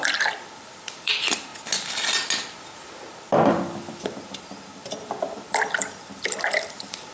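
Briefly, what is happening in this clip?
Bottle, can and shot glass being handled on a hard table: a series of separate knocks and glassy clinks.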